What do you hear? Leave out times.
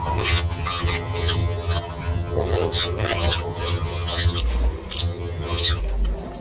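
A person chewing a mouthful of rice and tofu, wet mouth sounds with many sharp clicks and smacks, heard close up.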